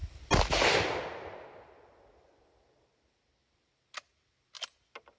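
A single rifle shot from a sporterized Lee Enfield No. 1 Mk III in .303 British, about half a second in, its report echoing and fading over about a second and a half. Near the end, a few short metallic clicks as the bolt is worked.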